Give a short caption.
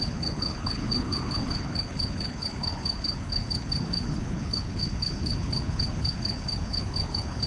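Night insects, crickets, chirping in a fast, steady, high-pitched pulse over a low background rumble.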